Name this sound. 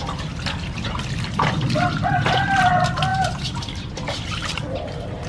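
rooster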